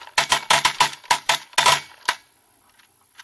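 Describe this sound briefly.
Canada geese honking and clucking.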